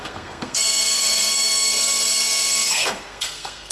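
Hand-held air-line power tool, a nutrunner at a car's wheel hub, running with a steady high-pitched whine for about two seconds, then winding down with a falling pitch, followed by a sharp click.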